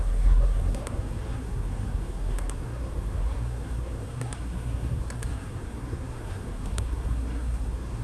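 Computer mouse clicking: about six single clicks a second or two apart as points are placed in a CAD sketch, over a faint steady low hum.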